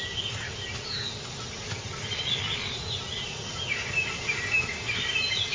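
Dry-bush ambience: small birds chirping and twittering, busier in the middle and second half, over a steady low background hiss.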